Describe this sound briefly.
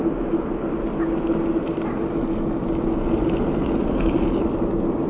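Ninebot Max G30P electric kick scooter riding along: a steady hum from its hub motor over the rushing noise of tyres on asphalt and wind.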